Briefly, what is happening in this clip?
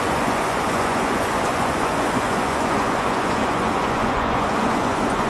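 Heavy rain falling steadily, an even hiss of downpour with no let-up.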